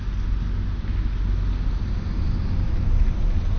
Midday near main street of Kintai
Šilutės rajono savivaldybė, Klaipėdos apskritis, Lietuva, 21 July 2022